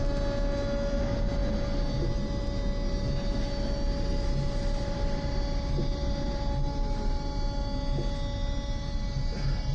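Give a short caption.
Metro subway train's electric drive giving a steady whine of several stacked tones over a low wheel-and-rail rumble, heard from inside the car as the train slows along the station platform.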